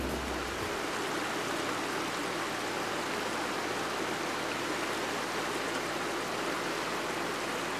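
Small alpine stream cascading down a steep rocky gully: a steady rush of water over stones.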